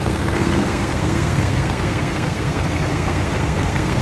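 A large coach's diesel engine idling close by in stopped traffic: a steady low rumble with a constant hiss over it.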